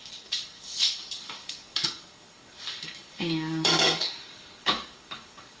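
Handling clatter of lab gear on a countertop: electrode probes, a thermometer, a glass and plastic containers knocking and clinking as they are picked up and set down, in a run of irregular clicks and knocks with the loudest clatter about four seconds in.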